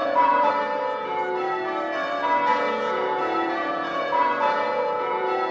Soundscapes > Urban
A morning recording of the bells being rung at Lichfield Cathedral.
bells, cathedral, church, church-bells, outdoors, ringing